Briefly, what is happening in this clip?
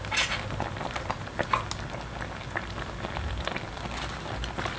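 Thick rice porridge boiling in a stainless steel hot pot, its bubbles popping at irregular intervals.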